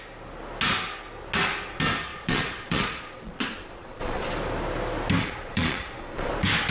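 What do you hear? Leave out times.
Rubber mallet knocking the ends of a steel shelf-rack beam down into the slots of the corner uprights.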